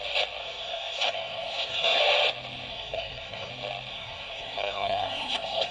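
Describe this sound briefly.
ROCKA 11-band portable radio (a Kchibo KK-9813 clone) being tuned across the shortwave band, heard through its own speaker: hiss and static with snatches of signal coming and going.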